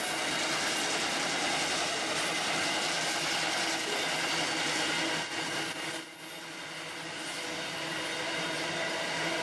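Container freight train's wagons rolling past, a steady rumble and rattle of wheels and flat wagons with steady squealing tones from the wheels on the rails. A brief louder swell comes about five and a half seconds in.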